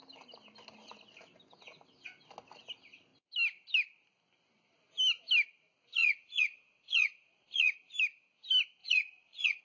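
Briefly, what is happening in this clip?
Domestic chicks peeping.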